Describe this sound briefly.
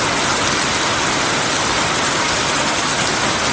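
Heavy monsoon rain falling steadily on a wet street: a dense, even hiss with no break.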